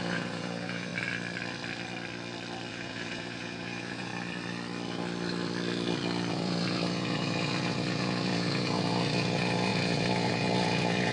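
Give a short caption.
Refrigeration vacuum pump running steadily with a constant hum, pulling a vacuum on an air conditioner's refrigerant lines.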